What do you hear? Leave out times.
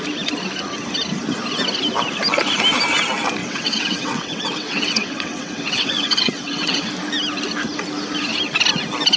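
A busy chorus of short, high, squeaky bird chirps at a wetland feeding flock.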